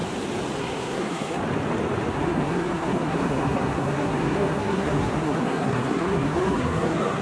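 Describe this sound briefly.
Mountain stream rushing over rocks: a steady, even rush of water.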